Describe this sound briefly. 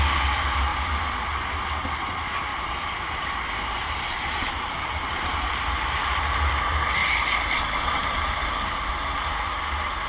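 Racing kart engine running hard on track, its note swelling and easing as the kart accelerates and slows through corners, over a heavy low rumble.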